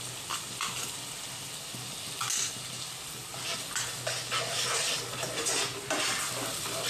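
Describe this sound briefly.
Steel spoon stirring and scraping a thick onion-tomato masala paste frying in a pot, the paste sizzling steadily underneath.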